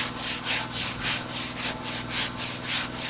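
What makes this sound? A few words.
sanding block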